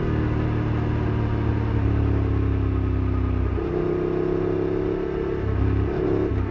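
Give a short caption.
Yamaha MT-07's parallel-twin engine heard from the rider's seat, its revs rising and falling through the gears.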